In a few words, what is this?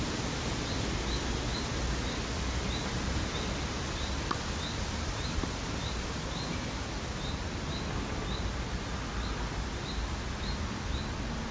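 tennis racket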